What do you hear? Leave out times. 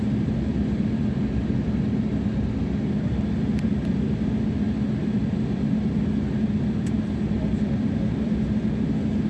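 Steady jet airliner cabin noise in flight: the turbofan engines and rushing air give an even drone with a constant low hum.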